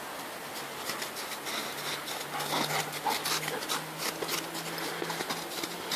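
Footsteps crunching in snow: irregular short crunches and scrapes, busier from about a second in.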